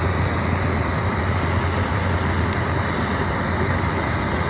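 Propane torch on a hose from an LPG cylinder, firing its blue flame into a log fire: a steady, loud rush of burning gas with a low hum underneath.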